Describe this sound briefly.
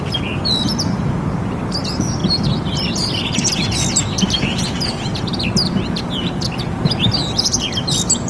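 Eurasian blackcap singing: phrase after phrase of quick warbling, with short pauses between them, over a steady low rumble.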